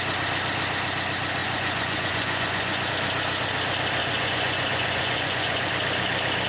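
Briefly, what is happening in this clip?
Mitsubishi D1650 compact tractor's diesel engine running steadily at idle.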